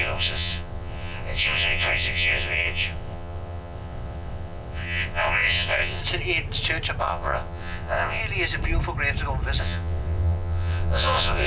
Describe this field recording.
Grey seal cruise ... Longstone Island ... commentary ... background noise ... lavalier mics clipped to baseball cap ...